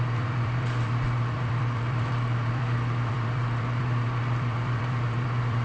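A steady low hum and hiss of kitchen noise while a pan of tomato sauce simmers on a gas stove, with a few faint crackles from the pan.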